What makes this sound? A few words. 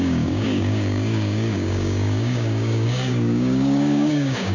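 motorcycle engine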